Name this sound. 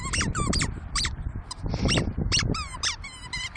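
squeaky toy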